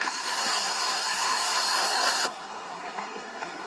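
A camera lens's zoom motor whirs steadily for about two seconds, then stops suddenly.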